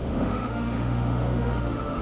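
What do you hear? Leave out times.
A car engine and road rumble heard from inside the cabin while driving slowly.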